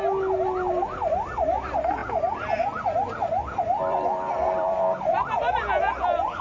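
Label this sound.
siren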